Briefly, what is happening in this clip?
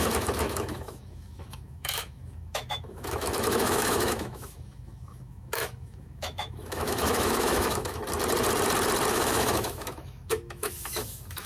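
Domestic sewing machine stitching a quilt border seam in three runs.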